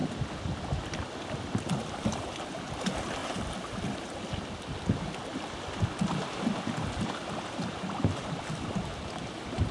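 Wind buffeting the microphone in irregular low gusts, over a steady wash of water lapping around the pontoon and rocks.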